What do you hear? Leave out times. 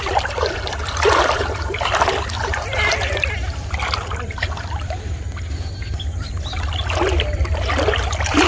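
River water splashing and sloshing around a wading man as he rocks and drives a wooden pole into the riverbed, in three spells.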